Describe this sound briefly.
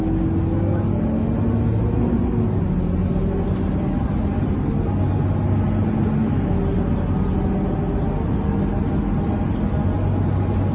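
Scania K230UB bus running on the road, heard from inside the passenger cabin: its five-cylinder diesel engine and the loud, uncommon radiator noise hum steadily. The pitch climbs and drops back several times as the bus speeds up and shifts gear.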